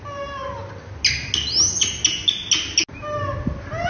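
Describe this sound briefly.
Young macaque monkeys screaming.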